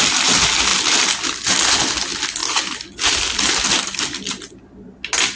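Packaging crinkling and rustling as it is handled, with a brief pause about five seconds in.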